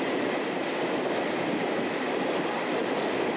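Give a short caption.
Passenger train heard from on board, running along the track with a steady rumble of wheels on rail.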